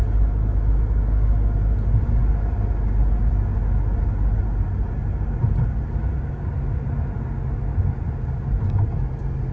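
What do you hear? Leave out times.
Car driving on an open road, its tyres and engine making a steady low rumble.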